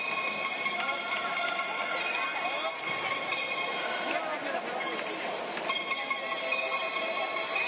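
Busy hall noise of crowd voices over steady whining tones from VEX competition robots' electric motors and gear trains as they drive. The pitch of the whine shifts a few times.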